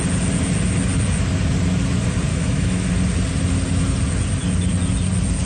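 Farm machinery engines, the tractor and the rice combine harvester, running steadily: a low droning hum.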